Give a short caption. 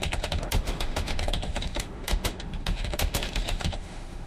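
Computer keyboard typing: quick runs of key clicks with short pauses between them.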